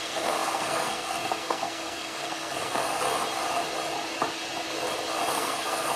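Electric hand mixer running steadily, its beaters whipping a thick cream mixture in a glass bowl, with one sharp click a little past four seconds in.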